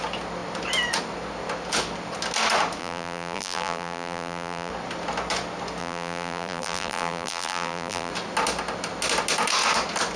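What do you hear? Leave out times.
A cat's claws catching and scraping on a window's mesh screen as it climbs, an irregular run of clicks and scratches.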